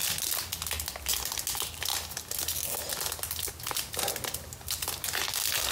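Wrapper of a Donruss Optic football card pack crinkling as it is peeled open and handled, a quiet run of irregular crackles.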